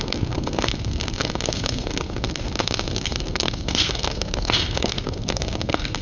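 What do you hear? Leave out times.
Wood logs burning in a fireplace, crackling with a dense run of irregular sharp pops and snaps over a steady low hiss.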